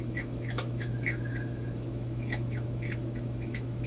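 Opossum chewing food: faint, irregular wet clicks and smacks, over a steady low hum.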